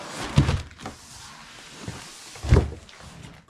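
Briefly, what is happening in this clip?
Long cardboard box being tipped and shaken as a hardshell guitar case slides out of it: cardboard scraping and rustling, with several heavy thunks against a tabletop.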